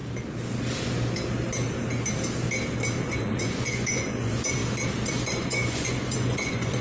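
Metal spoon stirring coffee in a ceramic mug, clinking against the sides again and again, with a faint ringing from the mug, until the strokes stop a little before the end.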